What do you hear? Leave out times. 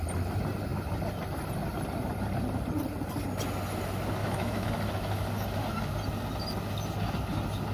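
Crawler bulldozer's diesel engine running steadily as the dozer pushes soil with its blade.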